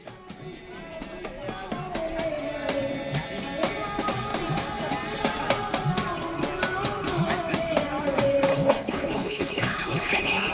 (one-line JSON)
{"title": "maybachufer, competing sounds - hare krishna vs. latino", "description": "Tue May 14th 2008, market day, no speakers corner today, but competing sounds, the krishna disciple obviously disliked a inspired latino couple, playing guitar and percussion at the nice terrace, so he turned up the volume of his amplifier. hare krishna.", "latitude": "52.49", "longitude": "13.43", "altitude": "38", "timezone": "GMT+1"}